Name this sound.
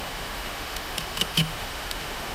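utensils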